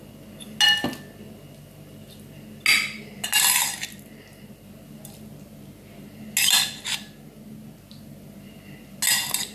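Metal serving tongs clinking against ceramic plates while food is served: about five short, separate clinks with a brief ring, a couple of seconds apart.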